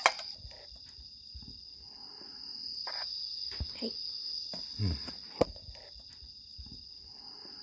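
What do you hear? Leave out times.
Wood fire flaring under a wire grill, with meat sizzling over the flames, a loud steady hiss and crackle.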